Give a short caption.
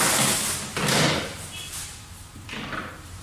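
A ring light and its wrapping being handled on a tabletop: rustling and several knocks.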